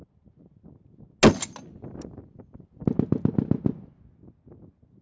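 A single shot from an M107 .50-calibre semi-automatic sniper rifle about one and a half seconds in: one very loud sharp crack with a short tail. About a second and a half later comes a rapid rattle of about nine quick knocks.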